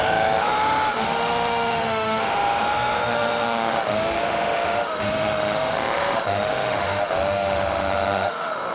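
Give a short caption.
Large two-stroke chainsaw running at high revs while cutting a big bengkirai hardwood log, its pitch wavering under load.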